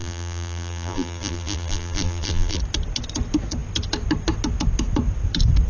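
Uncured refractory cement lining of a freshly fired homemade propane forge crackling and popping, a fast irregular run of sharp cracks, about five a second, that starts about one and a half seconds in. This is a sign that the cement is not yet cured and is bubbling up. A low rumble runs underneath.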